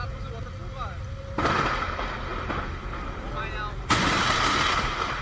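Two close thunderclaps from nearby lightning strikes: a sudden loud crack about one and a half seconds in that rumbles on, then a sharper, louder crack about four seconds in.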